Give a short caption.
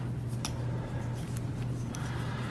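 A few faint, short metallic clicks from an old Corbin padlock being handled and worked in the hands, over a steady low hum.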